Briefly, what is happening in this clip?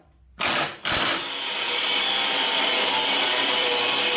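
Hammer blows on a steel go-kart frame, about six knocks in pairs.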